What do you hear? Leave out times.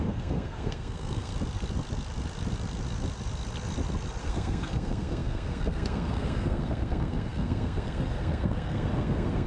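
Wind rushing over a GoPro's microphone on a moving road bike, mixed with road and tyre noise, steady throughout.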